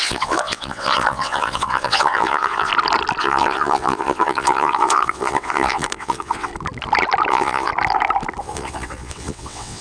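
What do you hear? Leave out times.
Water sloshing, gurgling and clicking against a camera dipped into a shallow river.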